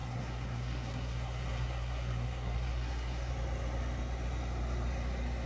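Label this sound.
diesel engine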